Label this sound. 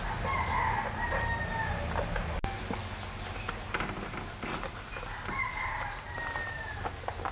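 chicken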